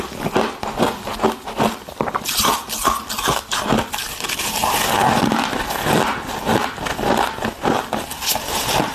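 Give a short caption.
Mouthfuls of soft freezer frost crunching and crackling as they are bitten and chewed, in rapid crisp crunches throughout, with gloved hands scraping and gathering frost from the chest freezer.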